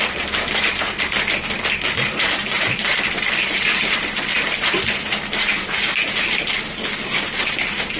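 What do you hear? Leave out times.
Ice cubes rattling in a plastic shaker cup, shaken hard and continuously to mix a powdered energy drink.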